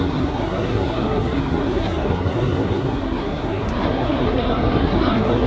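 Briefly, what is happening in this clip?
Harbour ambience on the water.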